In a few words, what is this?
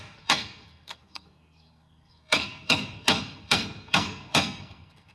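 hammer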